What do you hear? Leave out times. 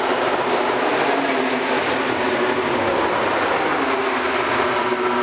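MotoGP racing motorcycles running at speed past the track, with loud engine notes that climb in pitch through the gears and drop again as they brake and pass, several times over.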